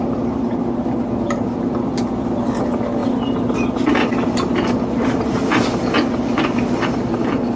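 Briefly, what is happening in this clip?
A pickle wedge being bitten and chewed by a man wearing dentures.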